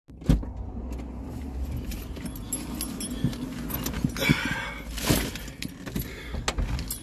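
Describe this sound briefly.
Keys jangling, a bag rustling and small clicks as someone settles into a car seat, over a low steady rumble.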